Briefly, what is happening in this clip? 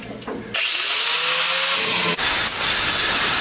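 Scattered knocks and clatter of the angle grinder being handled.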